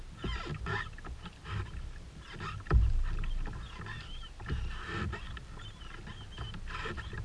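Wind buffeting a helmet-mounted camera's microphone over a plastic kayak on choppy water, with short knocks and water slapping against the hull; a sudden louder low rumble comes about two and a half seconds in.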